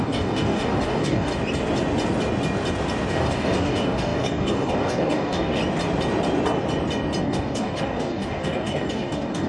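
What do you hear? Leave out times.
Freight cars rolling past on the rails, a steady rumble and rattle of steel wheels with rapid clicking.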